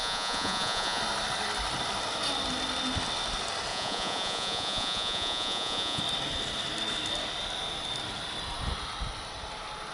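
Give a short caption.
Model train running on the layout track.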